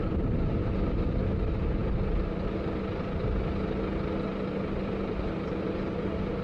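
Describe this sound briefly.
Ambulance engines idling with a steady low hum.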